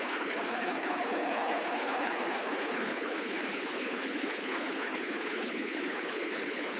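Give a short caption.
Audience applauding steadily.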